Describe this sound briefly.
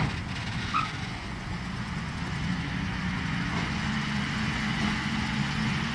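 Diesel dump truck engines running while the trucks tip their beds and unload dirt, a steady low rumble.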